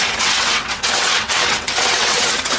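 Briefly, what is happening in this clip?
Plastic crinkling and crackling as it is handled, a dense run of quick rustles.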